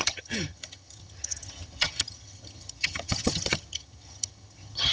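Scattered small clicks and taps of hands handling a homemade air-pressure dart gun and its darts against a wooden board, with a brief hiss about five seconds in.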